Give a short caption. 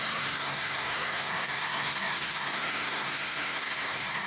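Sawmill machinery running steadily: a constant low hum under a broad, even hiss.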